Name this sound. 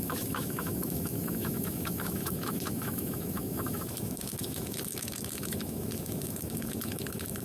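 campfire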